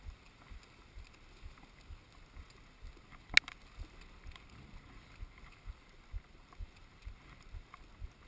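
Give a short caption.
A dog sled gliding over a packed snow trail behind its running team.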